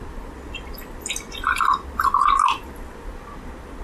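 Liquid poured from a glass bottle into a small terracotta cup, glugging in two short bursts, the first just over a second in and the second about a second later.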